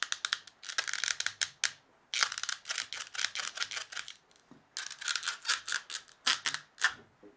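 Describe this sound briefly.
Quick runs of small sharp clicks and crackles in several spells as a glued joint between a 3D-printed resin dovetail and a timber block is bent apart by hand: the wood glue is letting go of the resin, while the resin itself does not crack.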